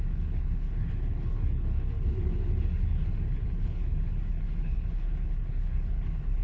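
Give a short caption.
Canadian Pacific freight train of double-stacked containers rolling past a level crossing, a steady low rumble heard from inside a car.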